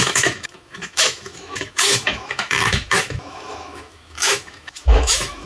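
Nylon zip ties being pulled tight around bundled PC power cables, giving a string of short rasping zips as the cables are handled. A dull thump about five seconds in is the loudest sound.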